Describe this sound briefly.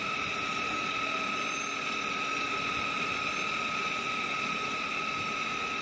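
Bar-to-bar peeling machine running, with a steady whine and a lower hum as a steel bar feeds through its rollers.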